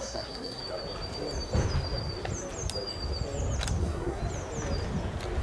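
Small birds singing: repeated high, quickly falling notes over a thin steady high whistle, with a low rumble underneath. A single thump comes about one and a half seconds in.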